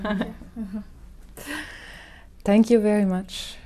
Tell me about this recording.
...we are at the at the Civic Centre of Sinazongwe, "the Boma", talking to Mary Mwakoi and Victoria Citalu from the Department of Community Development… this clip is from the end of a longer conversation about women clubs and their activities in the area…. here, we are getting to talk about the limits of such activities and how contacts and exchange among the women across the waters, that is from Binga and from Sinazongwe might improve the lives of women on both sides of the Zambezi... more from this interview: